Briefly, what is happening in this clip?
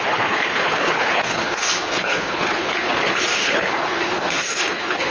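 Angle grinder cutting sheet steel.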